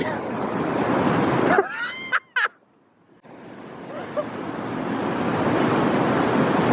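Mountain river rushing over granite ledges in a small white-water cascade, a steady noisy wash. It drops out briefly about two and a half seconds in, then swells back.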